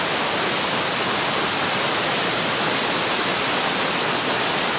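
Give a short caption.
Whitewater of the Breitach river rushing through its rock gorge: a loud, steady rush that swells slightly as it goes on.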